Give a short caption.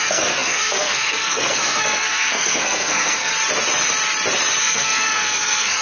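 Electric hand mixer running at a steady speed, its twin beaters whisking thick cake batter in a metal bowl.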